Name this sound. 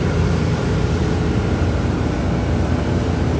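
motorboat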